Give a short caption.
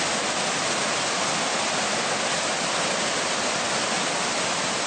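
Waterfall rushing: a steady hiss and roar of water pouring over rock ledges into a pool.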